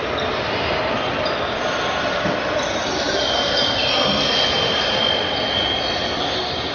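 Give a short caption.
Indistinct voices echoing around a large gym, with basketballs bouncing on the hardwood floor and a few short high squeaks.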